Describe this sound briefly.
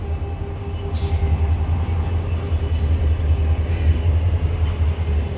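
HGMU-30R diesel-electric locomotive engine running with a deep steady rumble and hum.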